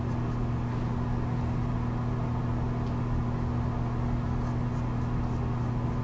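Steady low hum with an even background hiss, and a few faint clicks.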